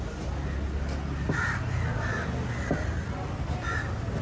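Crows cawing several times, with two sharp knocks of a knife chopping tuna on a wooden board, about one and a half and three seconds in.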